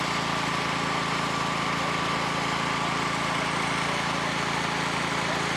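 An engine running steadily at a constant speed: an even drone with a steady high whine over it.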